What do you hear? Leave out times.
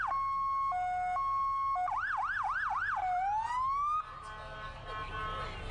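Several emergency-vehicle sirens sounding at once, with slow rising and falling wails overlapping.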